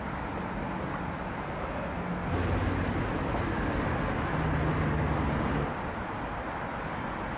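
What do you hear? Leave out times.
Urban street traffic noise, a steady rumble and hiss of distant road traffic.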